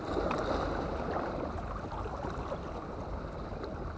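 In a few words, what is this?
waves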